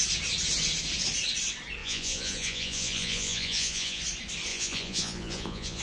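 Small birds chirping in a continuous, busy chatter.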